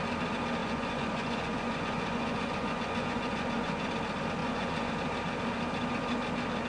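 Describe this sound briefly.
Steady running drone of a farm vehicle's engine, heard from inside its cab, with several even whining tones over it and no change in speed.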